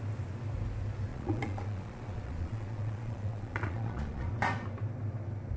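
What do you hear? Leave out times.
Kitchenware clinks as a wooden spatula pushes sliced bitter gourd off a plate into an aluminium wok, with a few scattered knocks of utensil on pan.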